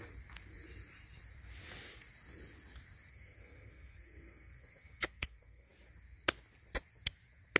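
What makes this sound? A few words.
chicken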